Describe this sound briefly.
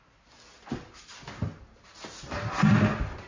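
A string of knocks, bumps and rustling as a person moves about and crouches into an open kitchen sink cabinet.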